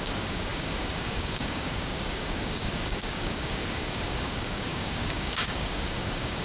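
About ten faint, scattered clicks of a computer mouse and keyboard, some in quick pairs, over a low room hum.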